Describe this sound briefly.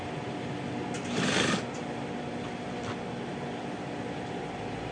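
Sewing machine motor humming steadily.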